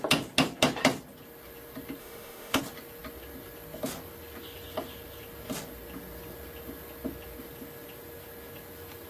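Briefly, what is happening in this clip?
Light, sharp tapping strikes on a wooden rebate plane as its mouth is trimmed straight.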